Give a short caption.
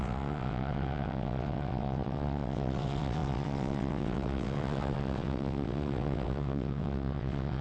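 Four-cylinder race car engine heard from an onboard camera, running hard and revving up and easing off again and again through the laps.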